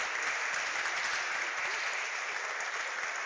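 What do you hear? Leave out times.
An audience in a large hall applauding.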